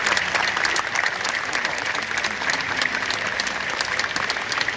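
Crowd applauding: many hands clapping at a steady strength.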